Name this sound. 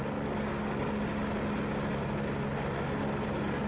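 helicopter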